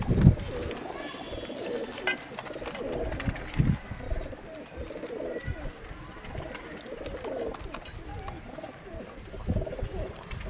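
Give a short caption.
Flock of caged domestic pigeons cooing, a low rolling murmur from many birds at once.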